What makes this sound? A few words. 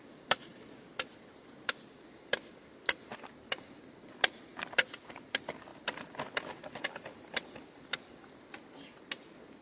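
knocking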